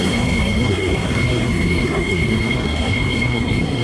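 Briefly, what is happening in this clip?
Singapore MRT train running past with a steady rumble, and a steady high-pitched tone held over it throughout.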